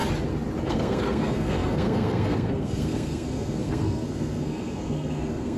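Keihan 7200-series electric train standing at a platform, its sliding doors shutting with a series of knocks in the first three seconds, over the steady hum of the stopped train's equipment.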